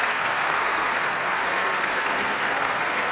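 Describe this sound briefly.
Concert hall audience applauding steadily, with a few short high calls rising briefly over the clapping.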